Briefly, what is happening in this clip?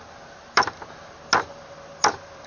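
Ka-Bar Parangatang parang chopping into an old, dense treated-lumber railing.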